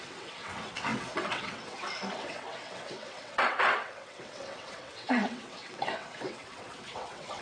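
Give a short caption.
A spatula scraping and knocking against a nonstick wok as pieces of tofu and tempeh are turned in simmering bacem liquid.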